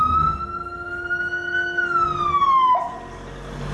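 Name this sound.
ambulance siren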